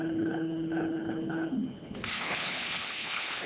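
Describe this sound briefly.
CNC plasma cutter: a steady hum with a few short beeps.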